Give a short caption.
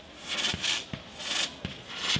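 Fireworks display.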